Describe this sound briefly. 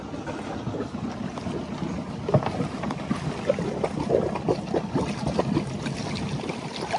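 Cooling-water outlet of a running 18 hp two-cylinder marine diesel spitting water from the hull side into the sea.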